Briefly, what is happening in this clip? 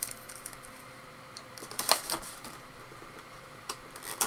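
Hands opening a box of Panini Prime Cuts trading cards.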